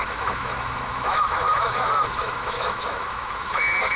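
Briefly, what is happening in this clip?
Thin, radio-filtered voices talking in bursts over a CB radio in the car, with pauses between the exchanges.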